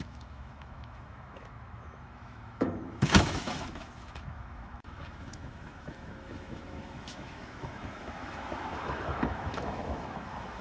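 A loud double bang about three seconds in, likely the lid of a steel dumpster dropping shut, over a low steady rumble. Around nine seconds in, a passing vehicle swells up and fades.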